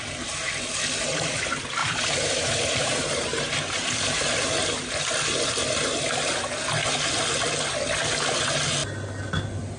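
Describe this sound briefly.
Kitchen tap spraying water onto leafy greens in a stainless steel sink.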